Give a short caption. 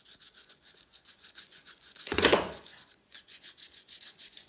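Toothbrush scrubbing a dachshund's teeth in quick back-and-forth strokes.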